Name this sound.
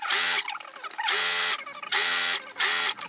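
sewing machine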